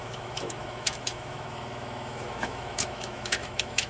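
Scattered sharp metallic clicks from a torque wrench and socket being worked on a cylinder head bolt of a 3.3 V6, over the steady hum of a shop air compressor running.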